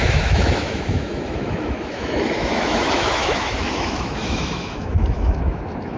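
Small waves of open lake water washing up onto a pebble beach and drawing back, in swells that rise and fade. Wind buffets the microphone briefly near the end.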